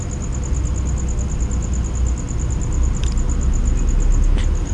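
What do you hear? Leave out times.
A few faint metallic clicks of pliers working the gear-shifter cable end off the gearbox of a Maruti Suzuki petrol hatchback, over a low rumble and a steady high pulsing trill.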